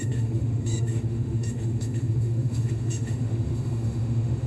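Airliner engines heard from inside the passenger cabin on the ground: a loud, steady low drone, with brief high squeaks now and then.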